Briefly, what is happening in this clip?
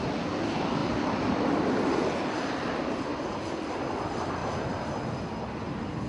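F/A-18 jet engines at full power for a carrier catapult launch: a loud jet roar that slowly fades as the aircraft goes.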